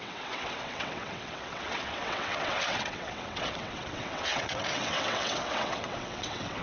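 Water splashing and slapping against a small boat's hull in a choppy breeze, with wind noise on the microphone and a few sharper slaps about two and a half, four and a half and five and a half seconds in.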